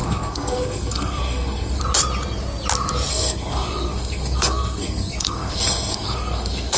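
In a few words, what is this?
eating snails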